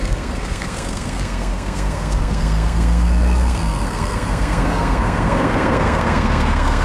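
Road traffic: a car's engine and tyres passing close by, a low rumble that grows louder toward the end.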